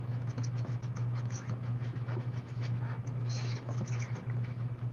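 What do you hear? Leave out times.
Plastic spoon scraping and clicking around the inside of a small cup while stirring a thick mix of Mod Podge, water and plaster of Paris into a clay sealant, in quick, irregular scratches. A steady low hum runs underneath.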